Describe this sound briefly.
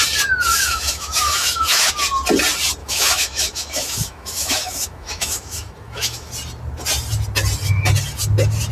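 Paintbrush scrubbing paint onto the bare sheet-metal body of a Toyota Hilux.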